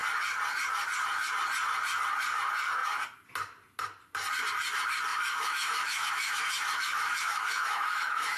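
Spoon scraping around a bowl as a salad dressing is stirred briskly: a continuous fast, even scraping, broken by a brief pause about three seconds in.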